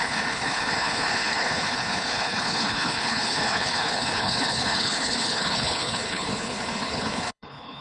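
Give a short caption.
Jet engines of a Beriev Be-200ES amphibious firefighting aircraft.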